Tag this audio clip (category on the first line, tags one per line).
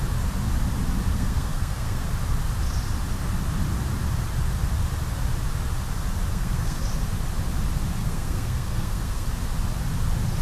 Soundscapes > Nature
nature
alice-holt-forest
raspberry-pi
soundscape
field-recording
phenological-recording
natural-soundscape
meadow